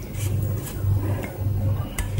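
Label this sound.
pastry brush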